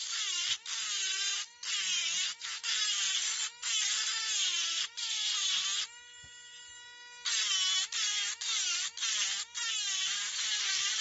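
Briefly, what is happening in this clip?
Dremel rotary tool's high-pitched motor whine as its bit grinds into fossil shell rock.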